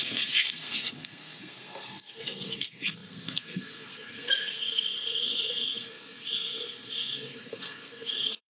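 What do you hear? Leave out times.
Rubbing and knocking from the recording phone being handled and moved.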